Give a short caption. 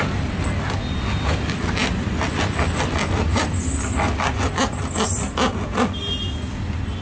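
Busy street noise.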